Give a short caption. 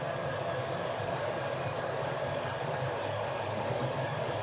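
Home-built mini 3D printer running mid-print: cooling fans whir steadily, while the stepper motors hum in tones that keep shifting pitch as the print head and bed move.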